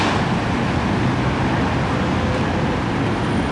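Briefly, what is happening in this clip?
Steady city traffic noise.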